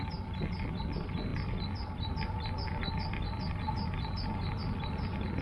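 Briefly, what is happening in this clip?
Steady low road and wind rumble from a moving bicycle.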